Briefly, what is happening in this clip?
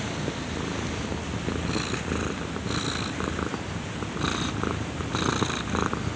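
A domestic cat purring faintly and steadily, close to the microphone.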